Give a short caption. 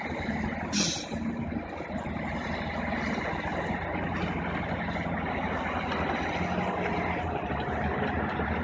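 Heavy diesel truck engine running steadily under load.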